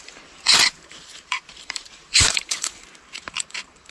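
Two short, hard scraping strokes of a metal edge worked by hand, one about a second in and one near the middle, with lighter scrapes and clicks between.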